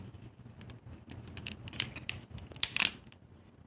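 Thin plastic water bottle crinkling and crackling as it is handled, with a cluster of sharp crackles about two to three seconds in.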